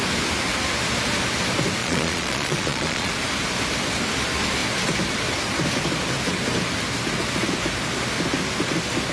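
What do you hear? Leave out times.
A fireworks display at full barrage: many aerial shells bursting over and into one another, merging into a continuous rumble and crackle in which no single bang stands out.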